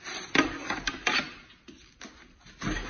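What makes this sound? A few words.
plastic packaging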